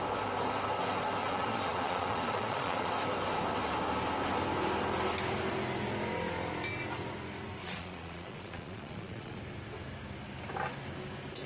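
Metal lathe running with its chuck spinning, a steady machine hum, then switched off about six and a half seconds in so the noise drops away. A few light metallic clicks follow near the end.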